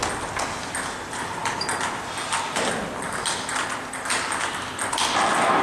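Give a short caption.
Table tennis balls clicking off paddles and tables at irregular intervals, echoing in a large gym hall, from games in play at neighbouring tables.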